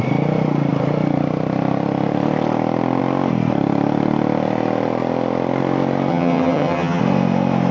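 150 cc motorcycle engine running under acceleration while riding, its note climbing steadily with short dips in pitch about a third and two-thirds of the way in, as at gear changes.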